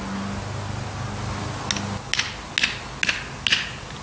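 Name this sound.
clicks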